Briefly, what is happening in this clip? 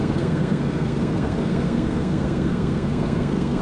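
Steady low drone and rumble inside the cabin of a Boeing 737-800 taxiing, its CFM56-7B engines running at low taxi thrust.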